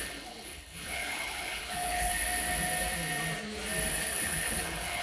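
Small combat robots' electric motors whining at a high pitch, cutting in and out in stretches of about a second.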